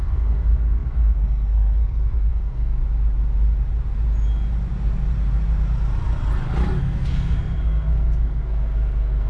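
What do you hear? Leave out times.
Steady low rumble of a car driving through city traffic, with tyre and road noise.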